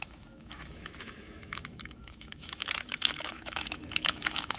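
Crinkling of a glossy plastic trading-card hanger pack wrapper being handled, sparse at first and turning into dense crackling from a little past halfway.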